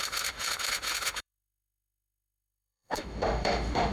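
A rapid, irregular run of clicks and taps that stops dead, followed by nearly two seconds of total silence where the recording cuts. It resumes with a sharp click and more tapping.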